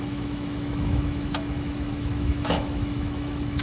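Steady hum of the pool heater equipment running during an ignition attempt, with a couple of faint ticks, one about one and a half seconds in and one near the end.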